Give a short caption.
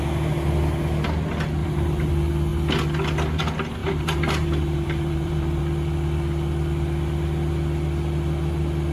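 Kubota U40-6 mini excavator's diesel engine running steadily while the boom and arm are worked through the hydraulics, the engine note shifting as the load comes and goes. A few sharp knocks from the machine's moving parts sound here and there.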